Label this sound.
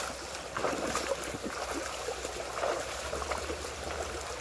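river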